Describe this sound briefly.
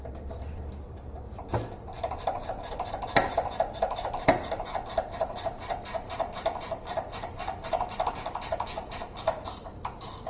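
Hand ratchet clicking in long, quick runs of strokes while the sway bar drop bracket's bolts are run down.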